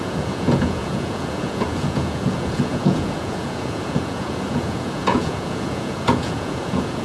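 Knife cutting vegetables on a cutting board: irregular, unevenly spaced knocks, the sharpest in the second half, over a steady hiss.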